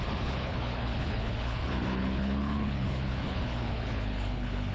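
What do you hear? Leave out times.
BMW R 1300 GS boxer-twin engine heard from the rider's seat. The revs rise and fall again and again through a run of bends, over a steady rush of wind and road noise.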